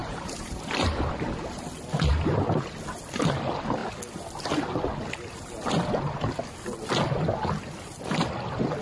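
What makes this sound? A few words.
boat paddles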